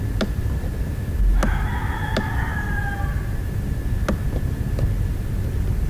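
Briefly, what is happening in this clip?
Four sharp computer-mouse clicks over a steady low background rumble and a faint steady high tone.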